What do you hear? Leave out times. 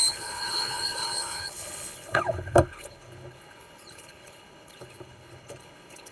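Workbench handling sounds: tape and tools picked up and set down, with a few sharp knocks.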